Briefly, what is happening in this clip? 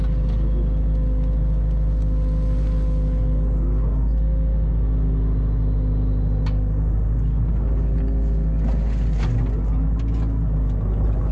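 New Holland Kobelco E50.2 mini excavator's diesel engine running steadily under working load, with a hydraulic whine that shifts in pitch as the arm and bucket move.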